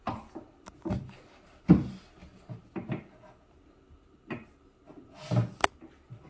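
Babies' hands knocking and bumping about inside the cubbies of a cube shelf: a series of separate short knocks and thumps, the loudest a little over one and a half seconds in, with a sharp click near the end.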